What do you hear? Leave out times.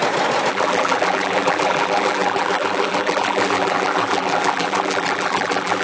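Magna Trac mini bulldozer's small petrol engine and V-belt drive running steadily, with a fast, even mechanical rhythm.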